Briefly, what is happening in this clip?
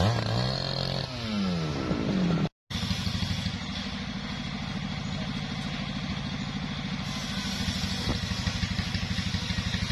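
Jonsered chainsaw running at idle.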